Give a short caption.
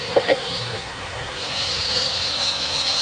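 Rainforest creek ambience.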